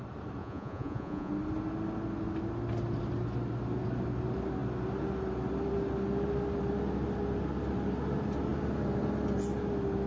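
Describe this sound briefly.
Isuzu Elf NKR71 light truck's diesel engine, heard from inside the cab while driving.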